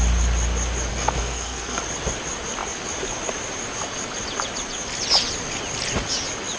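Savanna ambience: a steady, high, thin insect drone, with a few short, high bird chirps about five and a half seconds in.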